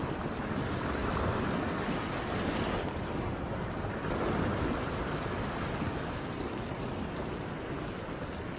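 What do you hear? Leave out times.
Sea surf washing and breaking over the rocks just below, a steady rush that swells a couple of times, with wind rumbling on the microphone.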